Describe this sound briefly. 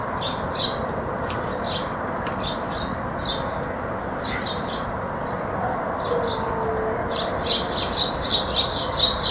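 Small birds chirping in a stream of short, high calls, busiest in a couple of bursts, over an even background hush of open country. Now and then a lower, downward-gliding call sounds from farther off.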